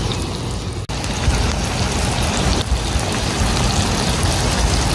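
Beef slider patties and diced onions sizzling on a Blackstone flat-top griddle: a steady crackling hiss that drops out briefly about a second in.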